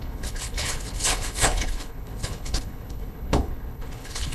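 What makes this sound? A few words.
card pack wrapper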